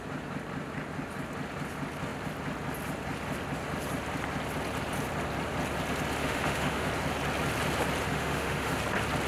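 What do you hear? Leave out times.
A small fishing boat's engine running steadily, with water noise.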